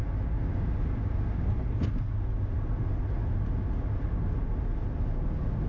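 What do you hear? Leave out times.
Inside the cabin of a 1978 Datsun Z-car cruising at highway speed: the steady drone of its straight-six engine under tyre and wind noise.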